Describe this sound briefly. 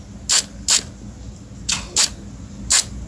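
Aerosol spray-paint can fired in about twenty short hissing bursts, irregularly spaced.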